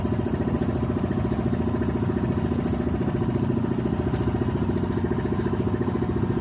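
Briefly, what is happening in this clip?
Motorboat engine running steadily, heard from aboard the boat, with the wash of the water under it.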